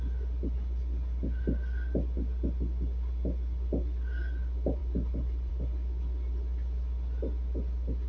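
A marker writing on a plastic freezer bag lying on a wooden table: faint, irregular soft taps and scratches of the pen strokes, with a few short squeaks. A steady low hum runs underneath.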